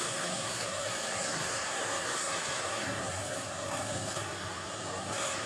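Steady low rumble of Harley-Davidson motorcycle engines idling close by.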